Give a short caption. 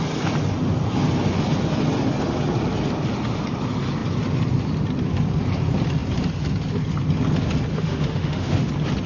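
A car driving, heard from inside the cabin.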